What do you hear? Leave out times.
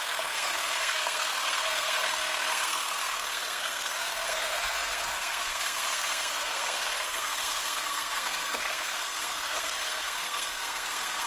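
Pole hedge trimmer running steadily with a constant motor whine as it cuts into a bamboo clump.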